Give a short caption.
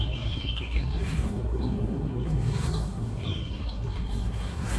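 Outdoor background of birds chirping at intervals over a steady low rumble, with a few soft brief rustles.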